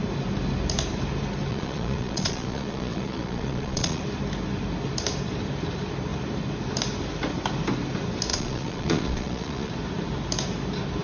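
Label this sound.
computer mouse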